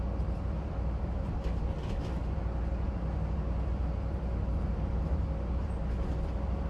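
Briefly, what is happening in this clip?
Scania N230UD Enviro 400 double-decker bus's five-cylinder diesel running steadily, with a constant whine over the engine drone and a few light clicks.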